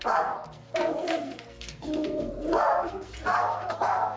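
Yorkshire terrier puppy barking over and over, about six barks in an even run: frightened barking at an unfamiliar object.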